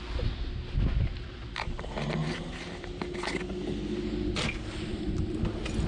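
A small plastic bait jar being handled and its lid closed, giving a series of sharp clicks and taps, over a steady low hum.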